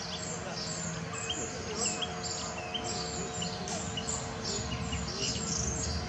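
Asian small-clawed otters giving many short, high-pitched chirps as the group crowds and jostles together.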